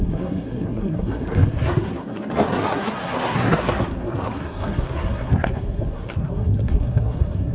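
Wind buffeting the action camera's microphone, with sea water lapping around a drifting boat. A louder rush of hiss swells about two seconds in and lasts over a second.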